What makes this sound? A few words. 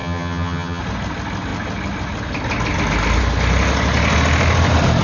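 tractor engine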